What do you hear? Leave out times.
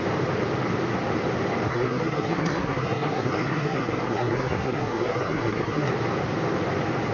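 Steady rushing kitchen noise at the stove.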